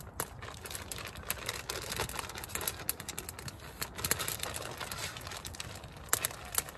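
Plastic bag crinkling as bannock dough is kneaded inside it, with scattered pops and crackles from a dry-wood campfire.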